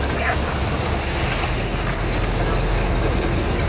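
Fishing boat's engine running steadily under way, with wind and water noise on the microphone. One short call about half a second in.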